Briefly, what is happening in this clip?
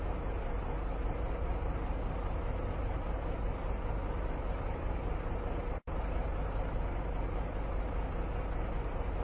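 Big-tyred mud-bogging buggy's engine running loud and steady as the buggy churns through a mud pit.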